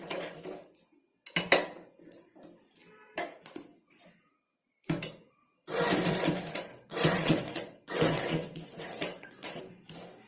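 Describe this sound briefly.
Domestic sewing machine stitching buttonholes in short stop-start runs, its needle mechanism clattering metallically.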